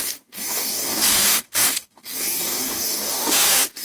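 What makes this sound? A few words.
drill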